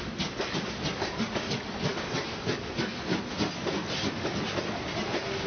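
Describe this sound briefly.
Railway coaches rolling past, their wheels clicking rhythmically over rail joints and points and growing louder.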